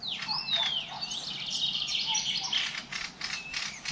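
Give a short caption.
Small birds singing.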